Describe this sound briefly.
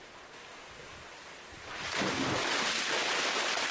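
A person jumping into a swimming pool: quiet running water.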